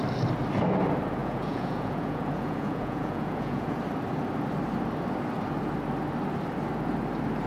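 Steady background rumble and hiss, with a single thump about half a second in and faint squeaks of a marker writing on a whiteboard near the start.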